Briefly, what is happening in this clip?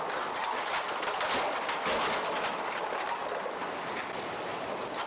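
Strong hurricane wind and rain blowing steadily.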